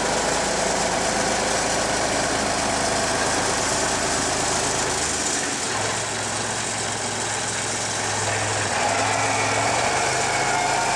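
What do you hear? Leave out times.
Wheel loader's diesel engine running under load as it scoops and carries peat briquettes.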